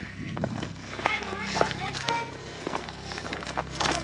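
Footsteps on dry leaf litter and twigs along a dirt trail, a run of short rustling steps, with a faint voice heard briefly in the middle.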